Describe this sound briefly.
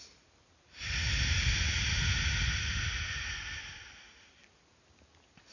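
A woman's slow, deep breathing close to a headset microphone: two full breaths in and out, the louder, longer phase of each carrying a low rush of air on the microphone.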